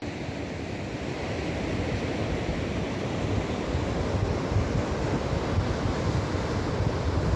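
A steady rushing noise that starts abruptly just after the start, with a flickering low rumble underneath.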